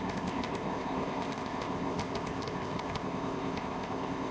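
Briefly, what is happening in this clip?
Portable gas camping stove burning steadily under a pot, with scattered light clicks of a spoon against the pot.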